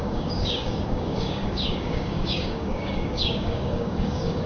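Birds chirping: short, high, downward-sliding chirps repeated about every half second, over a steady low background noise.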